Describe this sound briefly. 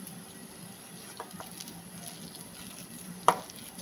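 Boiled potatoes being mashed by hand in a stainless steel bowl: soft squishing, with several sharp taps as the hand knocks against the bowl's side.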